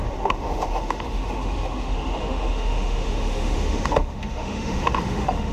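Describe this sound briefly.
Bicycle ride on a city street: a steady low rumble of tyres on asphalt and wind, with many small clicks and rattles from the bike going over bumps.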